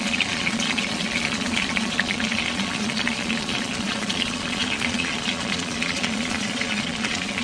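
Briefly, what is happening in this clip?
Flour-coated chicken pieces (karaage) shallow-frying in oil in a frying pan: a steady sizzle with fine crackling throughout.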